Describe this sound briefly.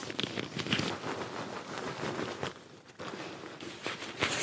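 Rustling and crinkling of camping gear being packed up by hand, with small irregular clicks and taps.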